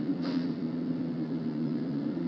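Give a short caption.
Steady rumble of car engines on an old cine-film soundtrack with a constant hum underneath.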